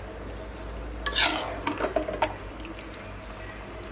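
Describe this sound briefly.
A metal spoon clanking and scraping against a kadai of chicken liver curry.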